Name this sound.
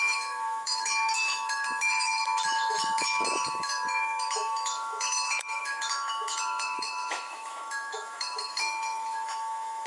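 wind chime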